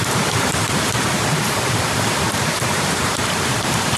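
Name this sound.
prawn peeling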